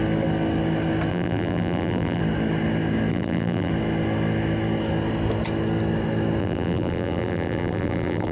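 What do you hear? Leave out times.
A steady low hum made of several fixed tones.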